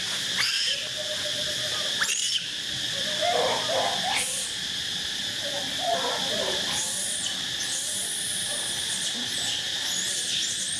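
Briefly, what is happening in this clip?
Steady high chorus of insects.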